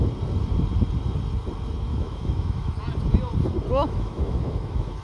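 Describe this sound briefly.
Truck engine running steadily to power a truck-mounted hydraulic crane as it lowers a load.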